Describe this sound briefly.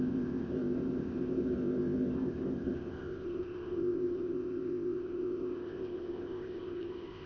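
KTM two-stroke dirt bike engine running under load while riding a trail. Its pitch rises and falls with the throttle.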